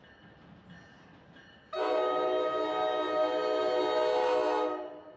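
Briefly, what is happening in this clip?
An NJ Transit train approaching on the rails, its rumble slowly growing louder.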